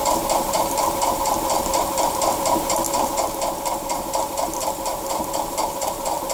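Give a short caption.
Electric household sewing machine stitching, a rapid needle rhythm over the motor's hum.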